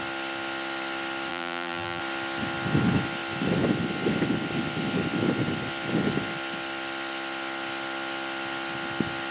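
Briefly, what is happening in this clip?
Viking portable tire inflator's small electric compressor running steadily as it airs up a Jeep tire.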